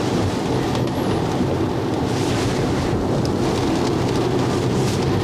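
Cabin noise inside a Tesla Model Y driving at about 30 km/h on a wet road: a steady low tyre and road rumble with a light hiss of water spray, and no engine sound. The car is a series Model Y with no added sound insulation.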